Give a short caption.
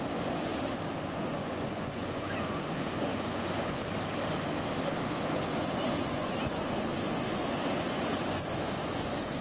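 Ocean surf breaking and washing through shallow water, a steady, loud rush of water.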